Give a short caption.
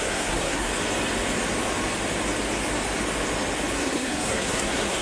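Steady noise of optical fiber cable production machinery running in a factory hall, motors and turning pay-off reels and pulleys, with a faint hum.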